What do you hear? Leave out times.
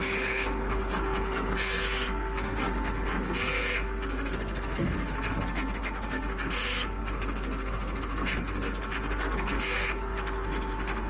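Graphtec CE6000-40 Plus cutting plotter contour-cutting printed sticker sheet.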